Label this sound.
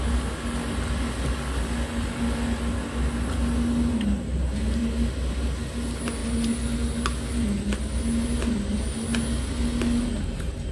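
machine hum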